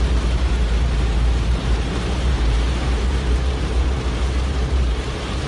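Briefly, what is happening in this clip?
Floodwater rushing, a loud, even hiss.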